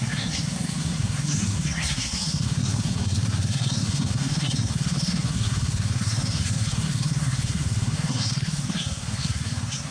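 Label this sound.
birds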